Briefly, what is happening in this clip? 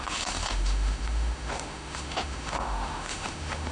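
Close-up chewing and biting of an open sandwich topped with lettuce, carrot and cucumber: quiet crunching and wet mouth clicks.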